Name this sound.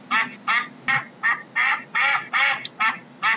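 duck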